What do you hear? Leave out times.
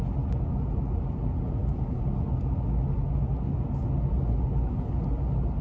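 Steady low rumble of a car's engine and tyres heard inside the cabin while driving.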